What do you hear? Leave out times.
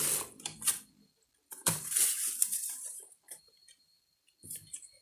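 Plastic packaging crinkling and rustling as a flashlight is pulled out of its wrapping, in two spells of crackly handling noise with sharp clicks.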